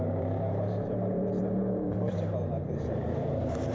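A man's voice speaking close to the microphone, then rustling and knocking from a hand handling the camera near the end.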